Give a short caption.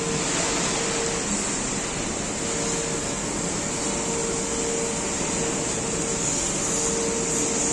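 Steady industrial drone of machinery inside a steel smelter hall.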